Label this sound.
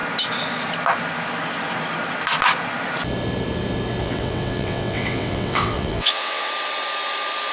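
hand plane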